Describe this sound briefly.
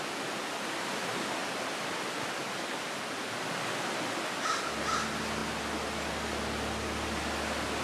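Steady rushing noise of river rapids.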